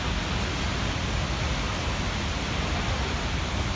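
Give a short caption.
Niagara Falls' American Falls, seen close up from its brink: a loud, deep, steady rush of falling water.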